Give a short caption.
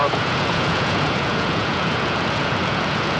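Soyuz rocket engines running at liftoff.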